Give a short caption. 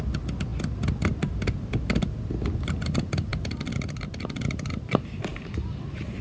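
Pages of a thick card-stock flipbook riffling off the thumb, making faint, quick paper clicks.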